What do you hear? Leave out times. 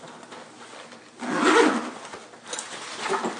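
Zipper on a padded nylon carry bag being pulled closed in several long strokes with pauses between them, along with handling of the fabric.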